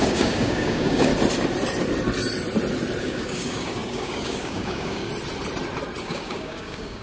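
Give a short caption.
SuperVia series 700 electric multiple unit pulling out of the station: a whine that rises slowly in pitch as it gains speed, over the rumble and clickety-clack of its wheels on the rails.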